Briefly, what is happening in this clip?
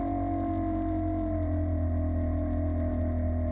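Boat engine running at speed over open water.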